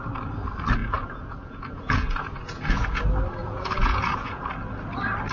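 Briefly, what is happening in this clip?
Ninebot ES2 electric kick scooter ridden over a concrete street: irregular rattles and knocks as it goes over bumps and joints, over a low rumble.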